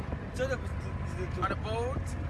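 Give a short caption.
Steady low rumble of a passenger boat under way at sea, with short snatches of speech over it.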